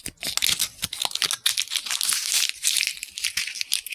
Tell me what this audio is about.
Sound effects > Objects / House appliances
Unwrapping a Sweet
Slowly unwrapping a plastic sweet wrapper.
crack, crackle, crackling, crush, foley, package, peel, plastic, pop, snap, sweet, unwrapping